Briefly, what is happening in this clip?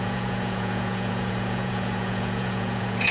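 Steady hum of a running projector.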